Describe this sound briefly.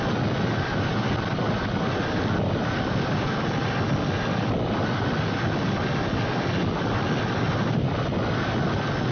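Kyosho Mini Inferno 1:16 electric RC buggy running at about 50 km/h on asphalt, heard from its onboard camera: loud, steady wind and road rumble with a faint high whine that rises and falls slightly.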